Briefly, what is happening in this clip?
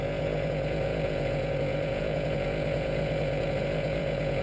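Small engine running steadily at one even speed.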